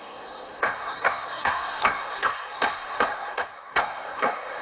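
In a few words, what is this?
wood striking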